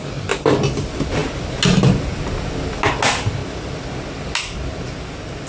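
Sharp clicks and knocks from handling a Panasonic electric rice cooker, the lid latching shut, coming roughly in pairs, then a single click about four and a half seconds in as a button on its control panel is pressed.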